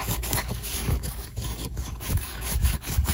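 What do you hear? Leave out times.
A small model-train wheel being rubbed clean by hand: a run of faint, irregular short rubbing strokes.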